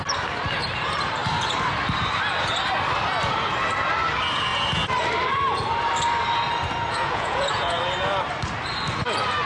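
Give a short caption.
Busy indoor volleyball tournament hall: a steady din of many voices from players and spectators, with repeated thuds of volleyballs being hit and short high squeaks of sneakers on the court.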